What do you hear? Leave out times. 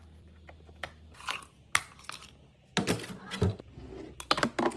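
Kitchen cleaning and handling sounds: a string of sharp clicks, knocks and clinks of glassware and dishes being set down and handled.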